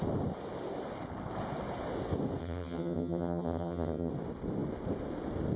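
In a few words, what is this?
wind noise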